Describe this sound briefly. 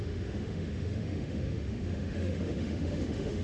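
A train of empty steel coal hopper cars rolling past: a steady rumble of steel wheels on rail, with scattered faint squeals and clicks.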